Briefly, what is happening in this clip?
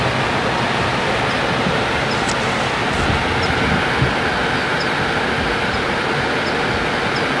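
Steady rushing of a large mountain waterfall.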